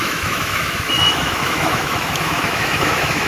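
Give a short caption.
Steady road and wind noise with engine hum from a two-wheeler riding through city traffic.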